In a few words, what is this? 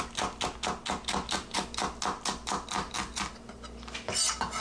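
knife chopping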